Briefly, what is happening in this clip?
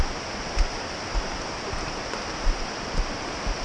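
Steady rushing of a rain-swollen creek.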